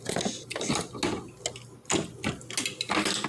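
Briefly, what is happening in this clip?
Plastic toy garbage truck and small plastic toy trash cans being handled and knocked together: irregular clicks, taps and rattles, with a few brief scraping stretches.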